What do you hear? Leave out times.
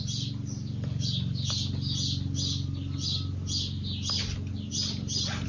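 Small birds chirping repeatedly in quick short notes over a steady low hum.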